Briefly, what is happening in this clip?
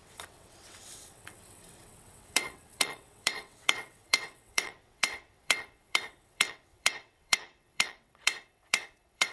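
Blacksmith's hand hammer striking hot steel on an anvil: a few single blows.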